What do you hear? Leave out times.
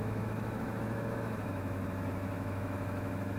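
Diesel truck engine running as the truck drives.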